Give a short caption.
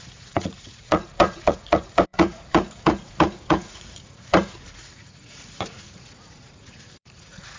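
Cleaver chopping on a thick wooden chopping block: scattered single chops.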